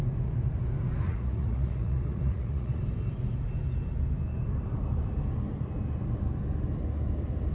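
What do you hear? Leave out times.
Steady low road rumble of a car's engine and tyres, heard from inside the moving car.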